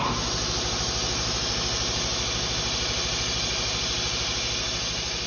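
EMAX Industrial Plus Silent Air 80-gallon electric air compressor starting up on its new 240 V hookup. It kicks on abruptly and runs steadily, with a rapid, even pulsing from the motor and pump.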